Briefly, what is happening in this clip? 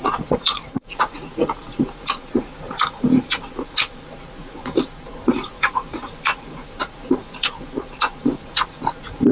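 Close-miked crisp crunching of unripe green mango being chewed.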